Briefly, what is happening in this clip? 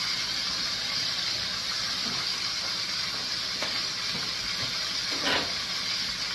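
Hot frying oil in a pot sizzling steadily.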